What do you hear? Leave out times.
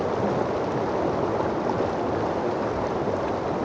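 Fast mountain stream rushing and splashing over rocks close to the microphone, a steady loud rush of water.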